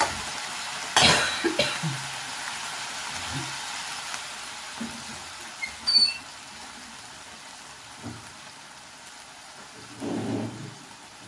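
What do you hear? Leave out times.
Metal spatula stirring and scraping a pan of simmering bottle gourd curry.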